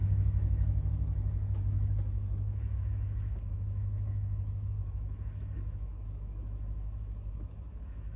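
Honda Accord 2.4-litre four-cylinder i-VTEC engine running at idle, a steady low hum that is loudest at first and eases down over the seconds as the idle settles. It is the test run after the VTC strainer and gasket were replaced.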